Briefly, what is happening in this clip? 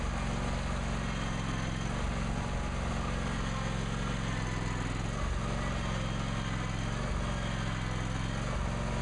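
John Deere X300 lawn tractor engine running steadily as the front shovel pushes and scrapes up sod and soil. The engine's pitch dips and recovers several times under the load.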